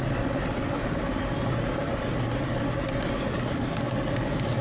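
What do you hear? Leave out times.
HO scale model camera train running along the layout's track: a steady mechanical hum and rumble from its motor and wheels.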